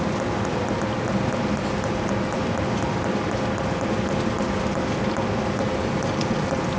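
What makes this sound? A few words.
footsteps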